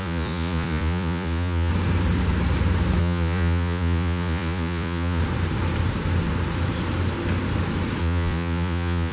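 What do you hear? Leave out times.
Steady, high-pitched chorus of insects, over a low rumble.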